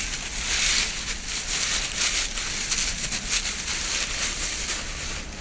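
Irregular rustling and crinkling of dry leaves and plant litter being disturbed.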